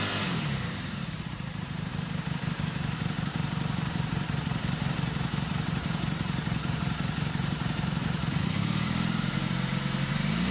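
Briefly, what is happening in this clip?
Motorcycle engine revved up during a stator AC output test.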